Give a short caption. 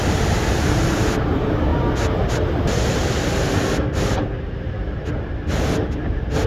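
Steady rushing water noise of the Rain Vortex indoor waterfall.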